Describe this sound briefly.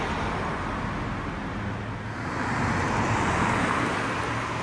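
Road traffic: cars passing one after another, their tyre and engine noise swelling and fading in several waves.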